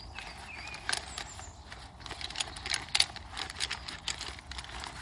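A folded aluminium-framed camp chair being taken out of its nylon carry bag and handled: fabric rustling with irregular light clicks and clacks of the frame poles.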